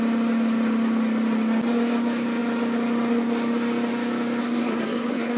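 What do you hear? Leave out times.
Electric kitchen mixer grinder (mixie) running steadily, grinding roasted laddu ingredients into powder.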